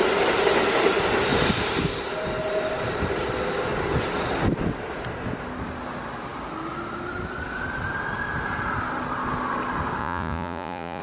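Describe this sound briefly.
R46 subway train pulling out of the station, its traction motors whining and slowly rising in pitch over the rumble and clatter of the wheels.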